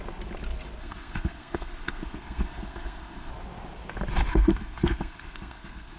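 Giant Anthem Advanced 1 full-suspension mountain bike riding a rough dirt singletrack: tyre rumble with irregular knocks and rattles from the bike, and a cluster of louder knocks about four and a half seconds in.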